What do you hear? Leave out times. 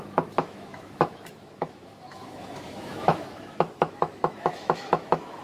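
Chinese cleaver chopping braised beef on a plastic cutting board.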